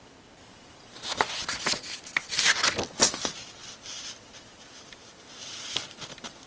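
Paper pages of an instruction booklet being turned and handled: a run of crisp rustles and crackles for about two seconds, then a softer rustle near the end.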